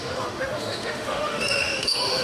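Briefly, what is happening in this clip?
Basketball game in a gymnasium: a ball bouncing on the hardwood court and players' voices calling out, echoing in the large hall.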